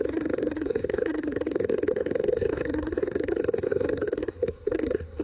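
Fast-forwarded mouse clicking from cubes being placed in a screencast, blurred into a rapid, even buzzing pulse. It stops about four and a half seconds in, leaving a few separate clicks.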